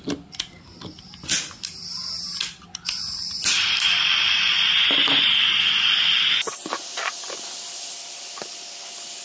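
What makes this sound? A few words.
soldering iron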